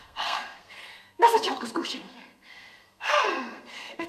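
A woman's vocal outbursts without clear words. A quick breathy gasp comes first, then a short voiced exclamation, then a final one that slides steeply down in pitch.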